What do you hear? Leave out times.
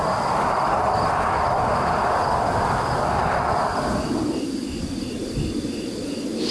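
Insects trilling steadily in high-pitched tones.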